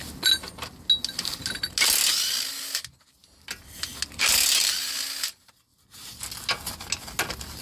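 Impact wrench run in two short bursts of about a second each, undoing 17 mm nuts on the lower suspension arm bolts, with light metallic clicks of the socket and nuts in between.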